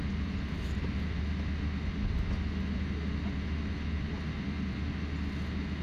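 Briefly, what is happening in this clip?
Steady cabin drone of a jet airliner taxiing on the ground: a low, even engine hum with a faint steady high whine above it.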